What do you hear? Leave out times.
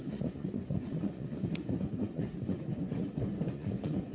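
Carriage of a steam-hauled heritage train running along the line, heard from an open carriage window: a steady rumble with wheels clicking over the rail joints.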